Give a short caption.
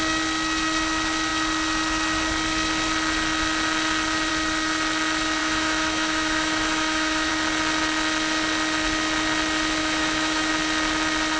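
Electric motor and propeller of a Hawk Sky RC plane running at steady throttle, a whine held at one unchanging pitch, over a rushing hiss of wind on the onboard camera.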